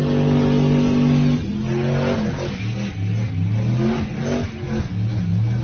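Car engine revved hard and held high for about two seconds, then its pitch jumps up and down repeatedly as the throttle is worked. It is a burnout, with smoke from the tyres.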